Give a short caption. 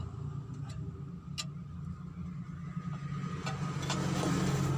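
A steady low drone of an engine or motor running, with a few sharp metallic clicks from hands working the loosened injector pipe fittings of a diesel engine.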